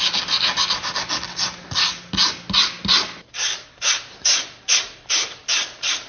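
Wire-bristled leather scratcher scraping back and forth in short strokes, roughing up the surfaces of a saddle tree and a leather block so the glue will bond. The strokes come fast and uneven at first, then settle into a steady rhythm of about two and a half a second.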